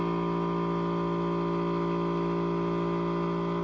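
Car engine held at steady high revs on one unchanging note during a burnout, the rear tyre spinning in smoke.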